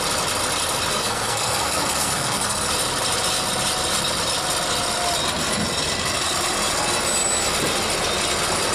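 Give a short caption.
Caterpillar D7R crawler bulldozer's diesel engine running steadily.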